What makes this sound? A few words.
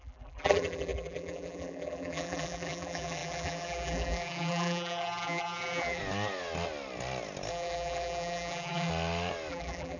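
chainsaw engine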